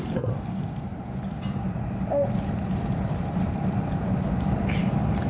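Hands squishing and kneading foam-bead slime (floam) in a stainless steel bowl: a steady wet crackling with many small pops and clicks.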